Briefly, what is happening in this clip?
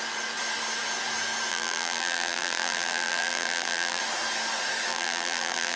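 Handheld hair dryer running steadily, blowing on freshly inked fabric to quick-dry it, with a steady whine over the rush of air.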